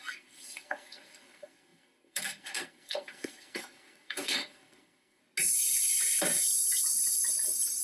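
A few scattered knocks and clicks, then, about five and a half seconds in, a sink faucet turns on and water runs steadily into the basin as hands are washed under it.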